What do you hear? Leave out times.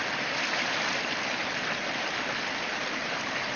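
Shallow river flowing over rocks.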